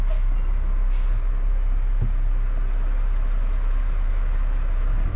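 Front-loader garbage truck's diesel engine running steadily with a deep rumble, with a few brief hisses.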